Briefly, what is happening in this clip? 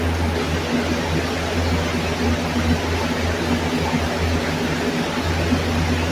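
Room tone.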